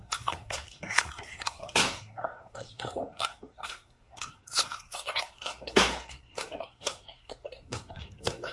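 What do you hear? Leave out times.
Close-miked wet chewing and lip smacking of rice and pork fry with bamboo shoots eaten by hand. It comes as many quick, irregular clicks and smacks.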